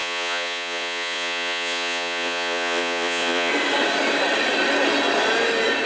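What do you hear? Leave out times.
Freight cars of a long manifest train rolling past: steel wheels running and clattering over the rails, with thin, steady high-pitched squeals from the wheels on the rails.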